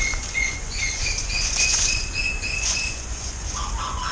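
A bird calling in the background: a run of short whistled notes, about four a second, creeping slightly up in pitch for about three seconds, over a steady high insect hiss.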